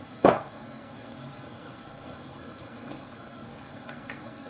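A ceramic mug of gravy set down on the worktop with a single sharp knock about half a second in, then two faint spoon clinks in the mug, over a steady low hiss from steak patties frying in the pan.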